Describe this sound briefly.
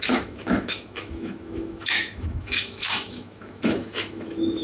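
Close chewing and lip-smacking of a person eating boiled mutton and rice, with short wet mouth clicks coming irregularly throughout.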